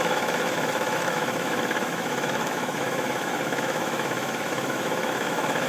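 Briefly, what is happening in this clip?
Small metal lathe running steadily while light taper passes of a few thousandths of an inch are turned on a pipe maker's spoon bit, a constant motor-and-spindle hum.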